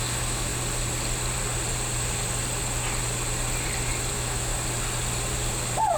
綠屋民宿, 桃米里 Puli Township - In Bed and Breakfasts
In Bed and Breakfasts
Puli Township, Nantou County, Taiwan